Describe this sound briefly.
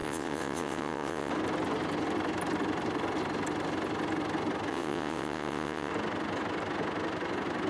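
Massey Ferguson 65 tractor's engine running steadily as the tractor is driven along, heard from the driver's seat.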